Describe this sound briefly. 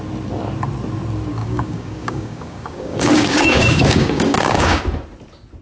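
Self-balancing hoverboard rolling across a hardwood floor, its motors humming steadily under scattered small clicks and knocks.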